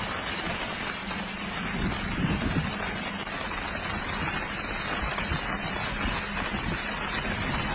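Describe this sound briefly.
Steady hiss of rain and flowing floodwater on a flooded road, with wind buffeting the microphone at times.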